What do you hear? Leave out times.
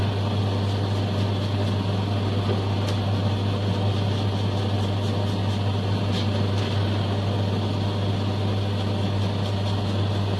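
Bathroom exhaust fan running with a steady, even hum.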